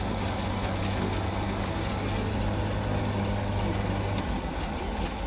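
Automatic coffee machine's pump humming steadily as it dispenses into a cup, then cutting off with a click near the end.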